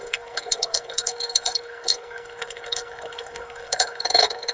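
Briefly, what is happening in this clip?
Chef's knife chopping onion on a wooden cutting board: scattered light taps of the blade on the board.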